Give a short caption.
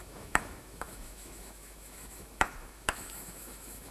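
Chalk writing on a blackboard.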